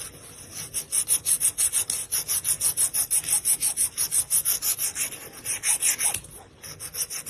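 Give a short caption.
Hand-held nail file rasping rapidly back and forth across artificial nails, in several bouts of quick strokes with short pauses between.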